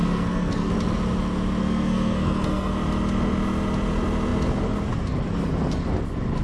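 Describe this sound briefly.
Aprilia Tuono 660's parallel-twin engine running steadily as the bike rides on at moderate speed.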